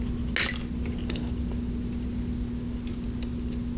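The plastic clamshell handle of a Bernzomatic TS3000 torch snapping open under a pry tool with one sharp crack about half a second in, followed by a few faint clicks as the loosened plastic halves are handled.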